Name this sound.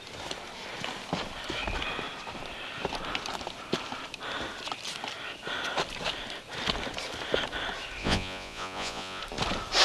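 footsteps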